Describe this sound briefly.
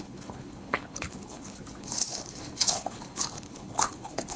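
Close-miked chewing and crunching of crispy fried chicken, with many short crisp crackles.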